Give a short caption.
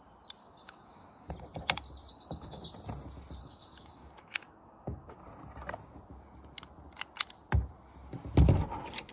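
Thunks and clicks of a SAR K2-45 pistol and its ammunition being handled on a folding table.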